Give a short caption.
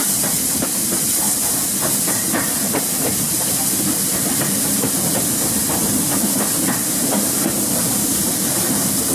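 GWR Hall-class 4-6-0 steam locomotive and its train running, heard from just behind the tender: a steady hiss over the rumble of the wheels, with a few faint clicks from the rails.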